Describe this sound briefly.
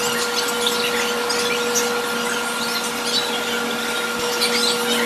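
Steady machine hum, one held tone with a hiss over it and faint scattered ticks.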